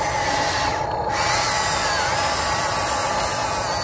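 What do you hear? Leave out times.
HuiNa 1593 RC excavator's electric motors and gearboxes whining steadily as it swings its upper body and works its boom.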